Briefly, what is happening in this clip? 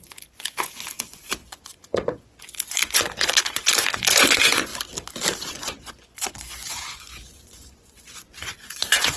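Slime being peeled, squeezed and stretched by hand, close to the microphone.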